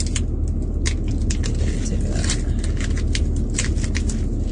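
Small plastic packet crinkling and crackling in the hands as it is handled and opened to take out the accessory inside. A steady low hum runs underneath.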